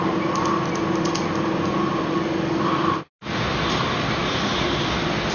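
Tattoo-removal laser equipment running with a steady fan-like hum carrying two even tones, and faint quick ticks about a second in and again around four seconds in. The sound cuts out briefly a little past three seconds in.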